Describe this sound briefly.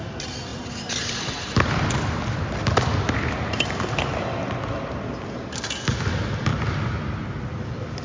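Smallsword fencing with footwork thudding on a hard floor and sharp, irregular clicks of blades and feet throughout.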